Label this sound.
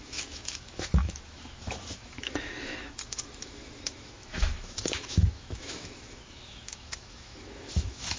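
hex driver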